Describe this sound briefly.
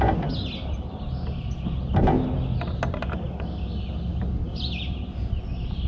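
Birds chirping over a steady low hum.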